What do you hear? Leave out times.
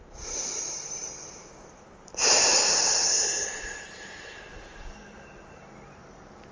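A woman's deep core-activation breathing.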